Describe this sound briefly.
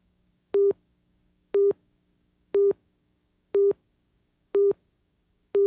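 Countdown leader beeps on a broadcast tape master.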